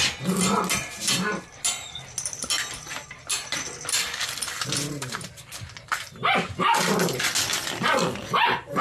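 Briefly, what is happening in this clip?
Golden retriever puppy giving short, high barks and yips in three brief clusters, among scattered clicks and clatter from the puppy moving about with its toys.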